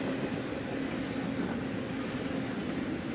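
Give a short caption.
Double-stack intermodal freight train rolling past with a steady low rumble.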